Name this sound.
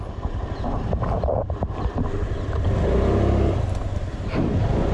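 vehicle engine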